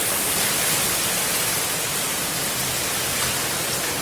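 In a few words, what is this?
wind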